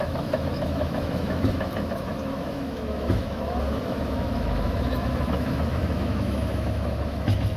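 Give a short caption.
Heavy diesel engines of earthmoving machines running and changing speed.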